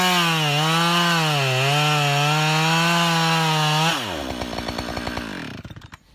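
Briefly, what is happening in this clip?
Two-stroke chainsaw idling.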